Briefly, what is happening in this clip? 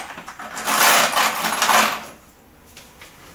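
Screws and small metal hardware rattling and clinking as they are rummaged through by hand, in three bursts.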